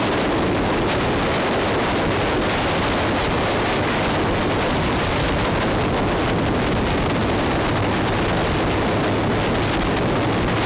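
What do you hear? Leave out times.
Steady wind rush over the microphone mixed with a motorcycle engine running at road speed, loud and unchanging throughout.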